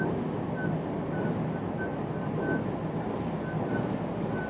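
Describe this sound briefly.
JR West 223 series 5000 electric train running at steady speed: a continuous rumble of wheels on rail and car body noise, with a faint broken high tone above it.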